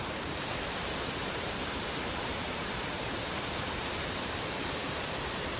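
Steady rushing of a river waterfall, water pouring over a low dam into rough water below.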